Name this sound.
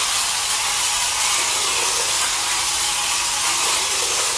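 toy RC car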